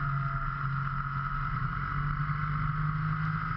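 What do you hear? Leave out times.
Motorcycle engine running at a steady road speed, its note rising and falling gently with the throttle, under a constant rush of wind, heard from onboard the bike.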